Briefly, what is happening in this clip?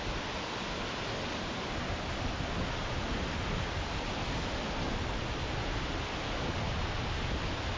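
Bâlea Waterfall heard close up: a loud, steady rush of falling water, a racket that drowns out everything else.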